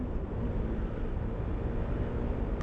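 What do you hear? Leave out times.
Motorcycle engine pulling through the gears while riding, with wind rushing past.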